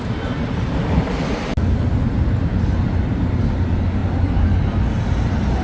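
City street ambience dominated by a steady low rumble of traffic. About one and a half seconds in, the sound breaks off for an instant and comes back louder and deeper.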